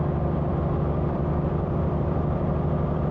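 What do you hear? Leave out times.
Semi-truck diesel engine running steadily, heard close up at its twin chrome vertical exhaust stacks.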